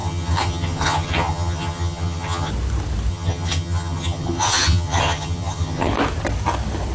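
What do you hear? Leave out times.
Close-miked chewing of crunchy fried spicy macaroni snack, with sharp crunches coming in clusters.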